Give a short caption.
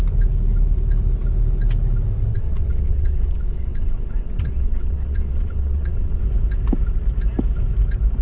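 Steady low rumble of a car driving, heard from inside the cabin, with a couple of short sharp clicks.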